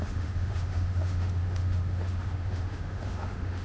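Footsteps on stone paving at a steady walking pace, about two steps a second, over a steady low hum.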